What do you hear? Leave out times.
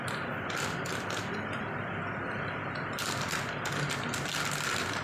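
Clear plastic packaging bags crinkling and rustling as the small plastic parts of an action figure are unwrapped and handled, with irregular clicks of hard plastic pieces.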